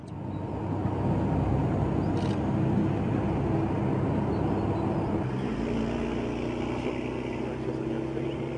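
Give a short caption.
Heavy military vehicles driving past with a steady engine drone.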